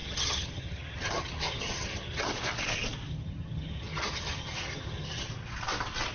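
Hot Wheels Batmobile die-cast toy car running along orange plastic Hot Wheels track through kicker loops: a handful of faint, sharp clicks and light rattles spread over several seconds.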